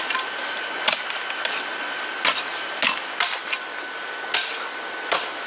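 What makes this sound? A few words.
chopping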